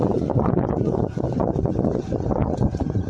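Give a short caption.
A nearby vehicle engine running with a heavy low rumble.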